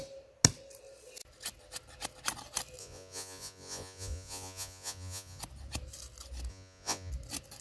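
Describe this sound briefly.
A small hatchet chopping sticks with a handful of sharp strikes.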